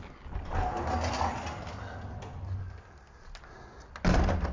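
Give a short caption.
A door or hatch being opened: clunks and a rattling rumble.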